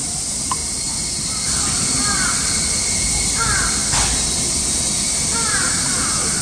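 Short falling bird calls in small clusters every second or two over a steady high hiss, with a sharp knock a little past the middle.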